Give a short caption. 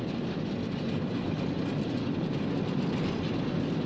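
Czech compressed-air mining locomotive running along narrow-gauge field railway track, its steel wheels and running gear making a steady rolling rumble.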